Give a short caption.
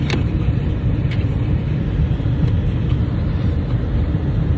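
Steady low rumble of road and engine noise heard inside a moving car's cabin, with a few faint clicks here and there.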